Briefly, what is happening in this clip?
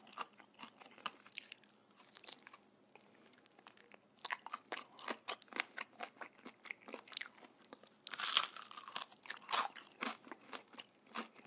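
Close-miked crunching and chewing of Korean market-style fried chicken: the crisp fried coating crackles in many sharp crunches with each bite, with a few louder bursts.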